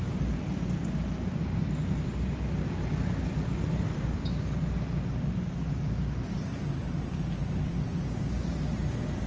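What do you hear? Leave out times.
Go-karts running laps on an indoor track, a steady, dense drone in a large hall.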